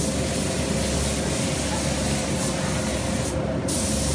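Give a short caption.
Compressed-air paint spray gun hissing steadily as it sprays a cabinet, over a steady low hum.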